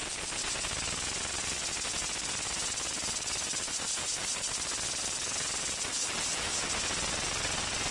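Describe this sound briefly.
Richpeace tape-binding industrial sewing machine stitching binding tape onto the edge of a quilted pad at high speed, a fast steady run of needle strokes.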